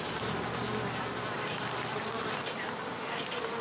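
A small cluster of honeybees buzzing faintly, a steady low hum.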